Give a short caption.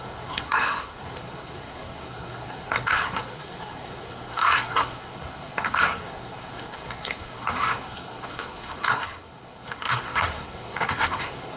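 A nakiri knife chops chilies on a wooden cutting board.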